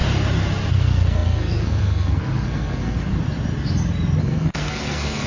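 Outdoor background ambience: a steady low rumble with a few faint, short high chirps. Near the end it cuts off abruptly and a flatter, hissier background takes over.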